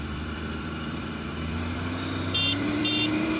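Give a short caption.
Diesel engine of a JCB 3DX backhoe loader running steadily.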